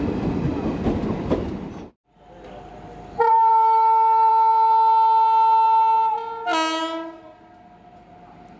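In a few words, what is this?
train horn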